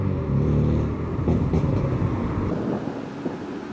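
Cars driving off, a steady low rumble of engines and traffic, with two sharp clicks about one and a half seconds in.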